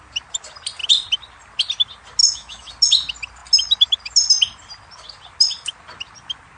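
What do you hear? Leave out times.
European goldfinch singing: quick runs of high twittering and trilled notes, broken by short pauses, over a steady rush of flowing water.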